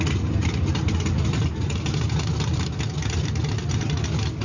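Drag race car engine idling loudly with a steady, fast-pulsing low rumble.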